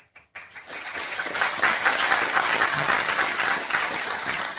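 Audience applauding: a few scattered claps, then dense, steady clapping from about half a second in.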